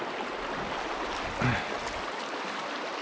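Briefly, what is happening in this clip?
Fast-flowing river rushing steadily over shallow rapids, with three brief louder swooshes.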